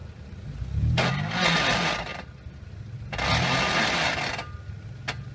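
An off-road SUV's engine idling, then revved hard twice under load, each rev rising in pitch with a loud hiss of spinning tyres and flung dirt: wheelspin on a steep loose-dirt climb. A sharp click near the end.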